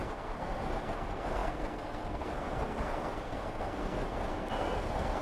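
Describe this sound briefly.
Hero Xpulse 200 4V motorcycle riding at highway speed: a loud, steady rush of wind and road noise over the engine.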